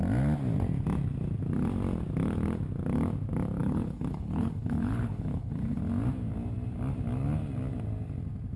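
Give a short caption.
Yamaha TW200's air-cooled single-cylinder engine running on a dirt trail, revs rising and falling.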